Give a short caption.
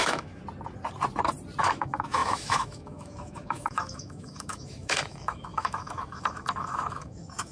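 Scattered metallic clicks and clinks of a spanner and loose bolts being handled on the steel casing of a small four-stroke pump engine during dismantling.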